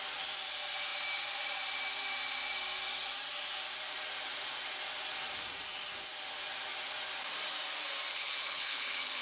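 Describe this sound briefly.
2x72 belt grinder, driven by a 3 hp three-phase motor, grinding steel: a continuous, loud abrasive hiss of the belt biting the metal over the motor and belt running at high speed.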